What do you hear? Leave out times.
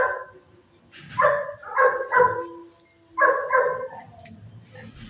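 A dog barking in quick runs.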